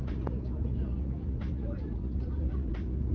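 Outdoor ambience with a steady low rumble, faint voices and a few scattered clicks.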